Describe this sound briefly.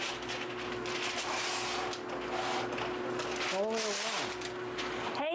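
Parchment paper rustling and crinkling as a sheet is pulled from its box and smoothed out on a baking sheet, over a steady low hum.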